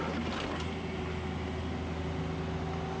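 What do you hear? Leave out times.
Cat 305.5E2 mini excavator's diesel engine running steadily under hydraulic load, broken by repeated bouts of scraping, clattering and crashing as broken asphalt is ripped up, scooped and dropped.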